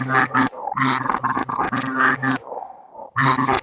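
A man's low voice making drawn-out, wordless sounds in three stretches with short pauses between them.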